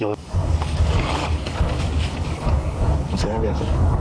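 Rocket artillery firing: a continuous low rumble that sets in about half a second in and holds steady. Brief voices are heard under it.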